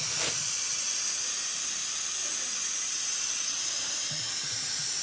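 Steady, even hiss, with a brief click just under half a second in.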